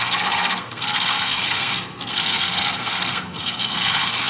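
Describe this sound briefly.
Turning tool cutting a small wooden spindle on a running wood lathe, a rushing shaving sound in repeated strokes over the lathe's steady hum.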